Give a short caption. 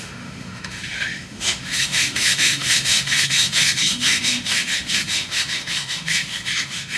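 A wooden stick scraping back and forth along a board's charred Lichtenberg burn, scrubbing loose the burnt wood. A few light strokes come first.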